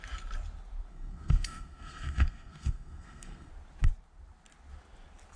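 A few sharp clicks and knocks, spaced irregularly, with the loudest about three and a half seconds in, over a low rumble and faint scraping.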